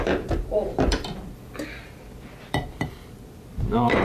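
Glass light bulbs and a fluorescent tube being handled on a tabletop: a quick run of light clinks and taps, then a sharper single click about two-thirds of the way through.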